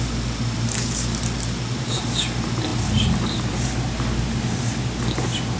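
Pen writing on paper: faint, short scratches of the pen tip at irregular moments, over a steady low hum.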